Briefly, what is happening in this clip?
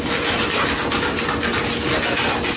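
Scissors cutting through a paper plate.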